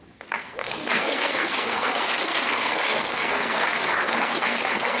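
Audience applauding: a brief hush, then scattered claps that swell about half a second in into steady, full applause.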